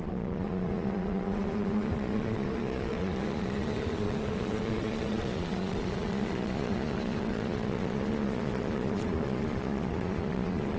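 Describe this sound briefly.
Formula Ford's Ford Kent crossflow four-cylinder engine under hard acceleration, heard from inside the open cockpit.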